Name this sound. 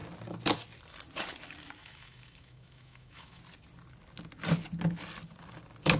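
slime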